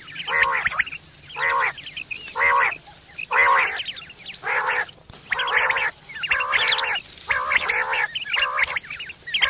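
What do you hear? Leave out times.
Quail (batair) calling over and over.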